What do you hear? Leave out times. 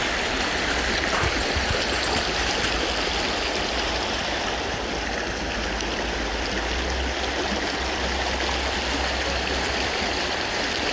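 Small creek flowing steadily, a continuous rushing of running water.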